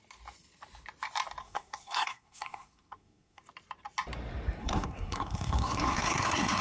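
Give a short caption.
Light plastic clicks and taps as a toy minicar ambulance is handled.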